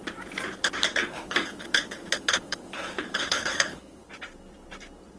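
Kitchen knife mincing garlic cloves on a cutting board: a fast run of blade taps that stops about three and a half seconds in, with only a few faint taps after.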